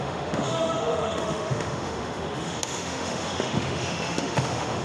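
Badminton rally on an indoor court: a few sharp racket hits on the shuttlecock and short high squeaks of court shoes on the floor, over the din of a busy sports hall.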